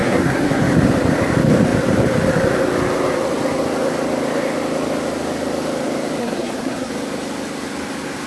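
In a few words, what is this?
motorcycle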